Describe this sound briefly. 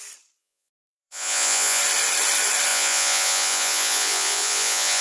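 Small electric blender motor running, grinding sliced garlic and ginger into a smooth liquid.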